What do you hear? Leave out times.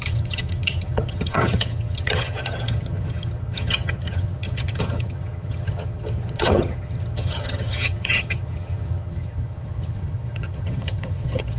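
Small clicks, taps and scrapes of a small screwdriver and tweezers working on the plastic body and arm mount of a DJI Mini 3 Pro drone being taken apart.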